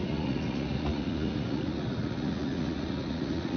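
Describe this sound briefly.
Steady low rumble of outdoor street background noise, with no single clear event standing out.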